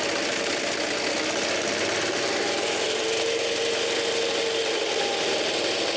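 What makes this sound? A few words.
lawnmower engine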